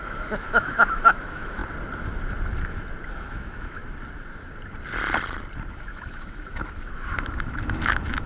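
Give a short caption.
Seawater sloshing and slapping against a surfboard and its water-level camera housing, with wind buffeting the microphone.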